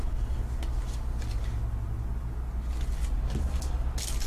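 Trading cards being handled and dealt onto stacks on a table, heard as scattered light clicks and rustles, then a louder sliding, riffling rustle near the end. A steady low hum runs underneath.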